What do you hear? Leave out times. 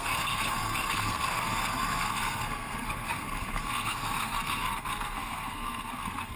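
Suzuki DR-Z400 single-cylinder four-stroke engine running while riding, its pitch rising and falling with throttle changes, mixed with wind noise on the camera microphone.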